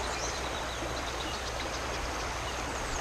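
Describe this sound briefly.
Steady rush of a creek's current running high, with faint high chirps here and there above it.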